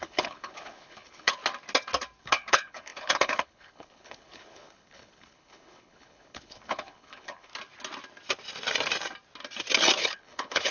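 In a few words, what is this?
clicks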